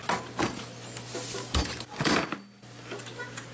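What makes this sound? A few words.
knocks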